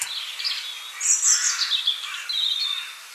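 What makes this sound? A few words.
tent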